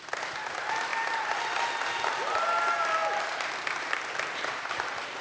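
Audience applauding, swelling up within the first half second and then holding steady, with a few voices calling out in the crowd.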